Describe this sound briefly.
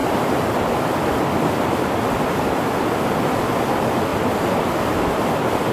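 River rapids rushing steadily over rocks.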